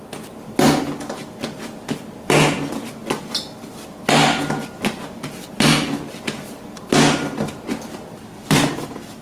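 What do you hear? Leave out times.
Soft bread dough slapped down hard onto a countertop by hand during kneading.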